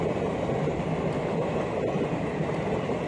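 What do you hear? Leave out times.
An express passenger train passing through a station at speed without stopping.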